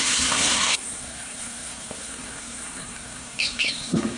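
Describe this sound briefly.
Chicken pieces deep-frying in hot oil in an iron kadai, a loud, steady sizzle whose level jumps up and down at several cuts.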